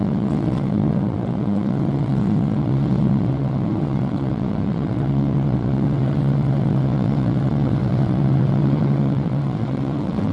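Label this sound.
ship engine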